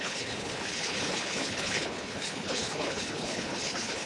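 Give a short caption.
An empty coal train's hopper wagons rolling past on a curve: steady wheel-on-rail noise with clickety-clack over the rail joints and some high wheel squeal.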